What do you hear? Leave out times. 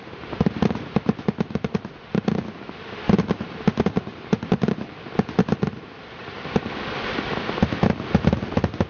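Fireworks finale: aerial shells bursting in rapid succession, dozens of sharp bangs with crackling.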